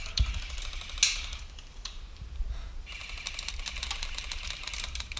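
Two bursts of fully automatic airsoft gunfire, a fast even rattle of clicks: one lasting over a second, the other about two seconds long starting around the middle.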